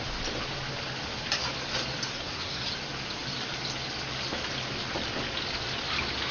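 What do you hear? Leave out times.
Pork slices coated in potato starch being oil-blanched in a wok of hot oil.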